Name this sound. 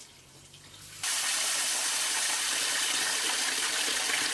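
running water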